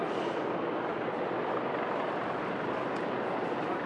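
A steady, loud, engine-like outdoor roar that does not change.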